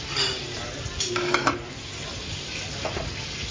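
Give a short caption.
Busy restaurant kitchen.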